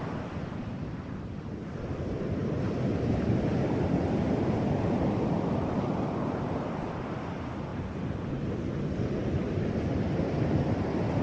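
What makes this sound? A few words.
ocean waves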